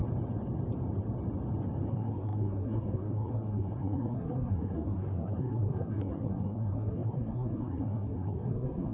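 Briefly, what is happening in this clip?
Airbus A350 cabin noise on the landing approach: a steady, low rumble of the engines and airflow, heard from inside the cabin.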